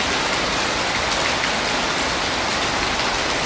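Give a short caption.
Steady rain falling on wet stone paving, an even hiss with scattered drop ticks.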